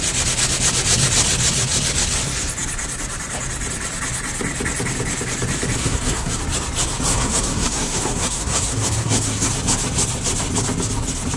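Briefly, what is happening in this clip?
Hand sanding a wooden octagonal knife handle with sandpaper, in quick back-and-forth rubbing strokes.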